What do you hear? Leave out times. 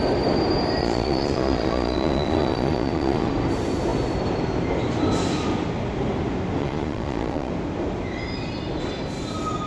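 R62 subway train pulling into an underground station: a loud, steady rumble of steel wheels on rail.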